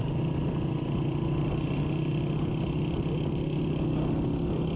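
Motorcycle engine running at a steady cruising speed, heard from the rider's seat as a steady low note with road and wind noise.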